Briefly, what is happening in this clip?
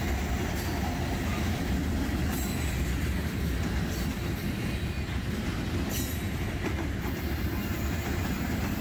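Freight train of tank cars, boxcars and autoracks rolling past at speed: a steady, heavy rumble of steel wheels on the rails, with a few sharp clanks.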